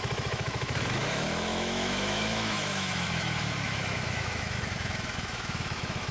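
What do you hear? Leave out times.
2005 Suzuki Burgman 400 scooter's single-cylinder engine idling through an aftermarket MIVV muffler.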